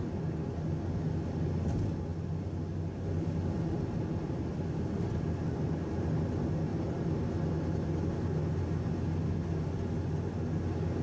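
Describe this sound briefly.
Steady low drone of a car's engine and tyre noise heard inside the cabin while driving at road speed.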